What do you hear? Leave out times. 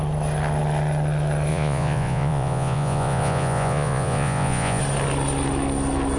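Multirotor camera drone's propellers buzzing steadily, with a thin high whine above the low hum.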